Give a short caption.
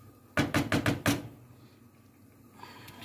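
Plastic spatula knocking against a nonstick frying pan while scrambled eggs are stirred.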